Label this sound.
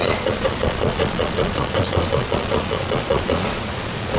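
felting needle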